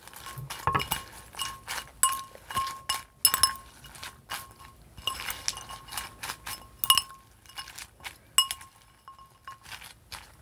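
A metal fork clinks against a glass bowl as it tosses a salad. The clinks are repeated and irregular, and each one rings briefly.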